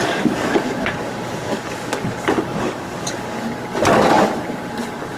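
A heavy aluminium-plated server processor backplane being handled and turned over on a workbench: a few light knocks and clicks, then a longer sliding scrape about four seconds in.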